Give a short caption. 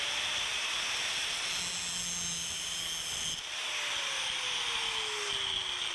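Scattered metallic clicks and clinks of the angle grinder being handled and its disc changed.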